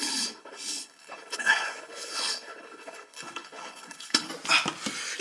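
A man's short, breathy gasps and spitting over a plastic bucket, his mouth burning from habanero pepper, then a loud, high-pitched laugh near the end.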